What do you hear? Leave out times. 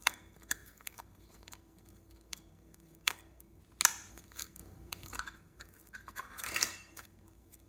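Soft slime and clay squeezed, pulled and stretched by hand, giving scattered sharp pops and crackles.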